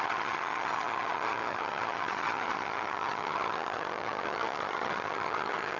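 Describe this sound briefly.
Boeing 747 freighter's four jet engines running steadily at low power as it rolls down the runway after landing: a constant rush of jet noise with a faint underlying hum.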